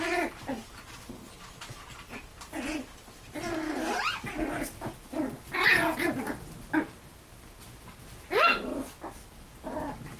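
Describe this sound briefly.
Small puppies play-growling and yapping as they wrestle, in a run of short yips and growls.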